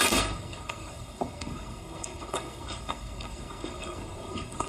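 Close-miked eating: a loud, brief wet mouth noise as a piece of braised seafood is taken into the mouth from the fingers, then quiet closed-mouth chewing with faint mouth clicks.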